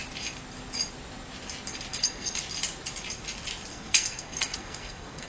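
Small metallic clicks and light scrapes of a brass lamp holder being screwed together by hand, with a sharper click about four seconds in.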